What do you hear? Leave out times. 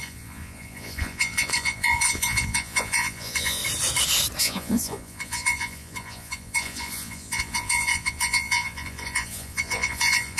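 Water buffalo grazing close by: irregular tearing and crunching as it crops and chews grass. A faint high ringing tone comes and goes throughout.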